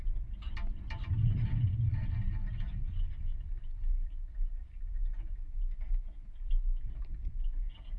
Sirutėnai, Lithuania, fence at abandoned cemetery
Abandoned cemetery and some ruins of a chappel on a hill. Contact misc on a fence.
Utenos apskritis, Lietuva, 2 March, ~13:00